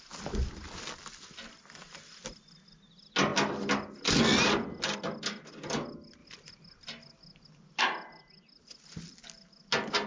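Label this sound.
impact wrench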